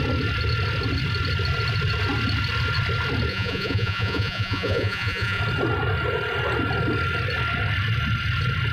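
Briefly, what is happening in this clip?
Running noise of a road vehicle on the move.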